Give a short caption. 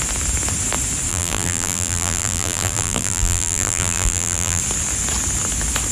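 Light rain: scattered raindrops ticking and pattering at irregular intervals over a steady background hiss.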